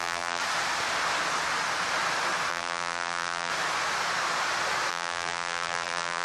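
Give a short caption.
Steady, even rushing hiss of background noise, unchanging throughout, with no distinct events.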